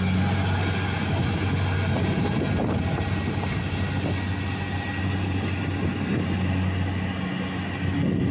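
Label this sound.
combine harvester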